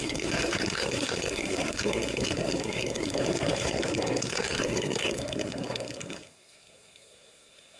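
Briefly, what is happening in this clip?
Mountain bike riding fast over a rough forest dirt trail, heard through a handlebar-mounted camera: steady tyre and trail noise with frequent rattles and knocks from bumps.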